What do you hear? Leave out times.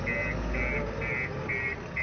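JCB 3DX Plus backhoe loader's diesel engine running steadily under way.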